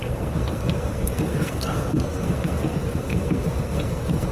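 Light handling noise of a Mitutoyo crystal press: scattered small clicks and soft knocks as the white press dies are fitted and adjusted on its spindle and anvil by hand, over a faint steady hum.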